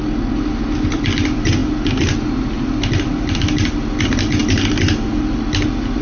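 Computer keyboard typing in quick bursts of keystrokes, starting about a second in and stopping briefly before a last few keys near the end, over a low steady hum.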